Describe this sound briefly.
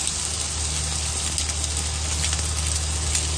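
Pork back ribs sizzling steadily on a gas grill, with scattered sharp pops from the cooking meat.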